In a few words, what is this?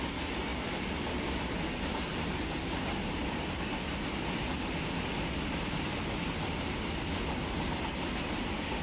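freight train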